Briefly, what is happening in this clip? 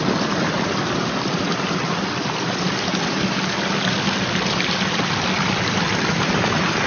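Small mountain brook splashing and trickling over boulders, with a little cascade pouring between the rocks.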